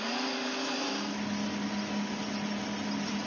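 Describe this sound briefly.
Heavy construction machinery running loudly, the sound changing at each cut. It starts as a steady roar.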